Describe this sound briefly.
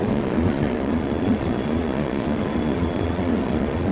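An LHB passenger coach running on rails: a steady rumble of wheels and track with a constant hum and a few sharp clicks.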